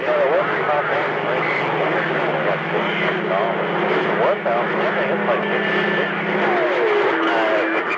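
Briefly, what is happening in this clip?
CB radio receiving distant stations on channel 28: several garbled voices talk over one another through the set's speaker. Steady low heterodyne whistles run under them and shift pitch a few times.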